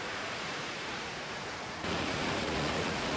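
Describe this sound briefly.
Ocean surf breaking on a beach: a steady rush of wave noise with no distinct events.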